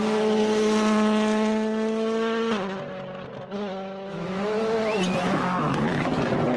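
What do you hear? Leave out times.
Ford Fiesta WRC rally car's turbocharged four-cylinder engine at full attack over several passes. It revs up through the gears, and the pitch drops sharply at each shift or lift, again and again.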